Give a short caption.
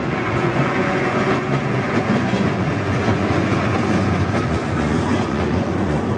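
A New Orleans St. Charles Avenue streetcar, a 900-series car, running on its rails, heard from aboard as a steady rolling noise with a low hum.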